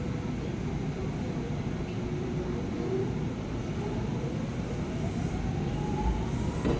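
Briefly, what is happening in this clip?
Red-and-white Kintetsu electric commuter train pulling out of the platform. Its motors whine, rising in pitch as it gathers speed.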